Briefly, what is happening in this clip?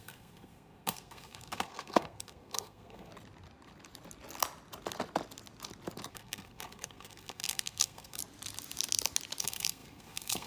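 Snack packaging being handled and opened: plastic wrappers and a printed box crinkling and rustling in irregular bursts, with a few sharp taps and clicks.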